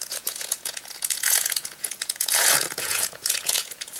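Yu-Gi-Oh booster pack wrapper crinkling and tearing as a pack is opened, in irregular crackly bursts, the loudest a little under three seconds in.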